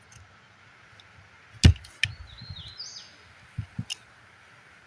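Metallic clicks from an unloaded M1911A1 9mm pistol being handled. The loudest is one sharp click a little under two seconds in. A second click and a short metal scrape follow, then a quick run of clicks near four seconds.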